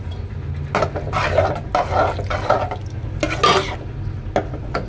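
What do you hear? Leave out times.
Stainless steel spoon knocking and scraping against the inside of a pressure cooker as thick cooked dal is scooped out.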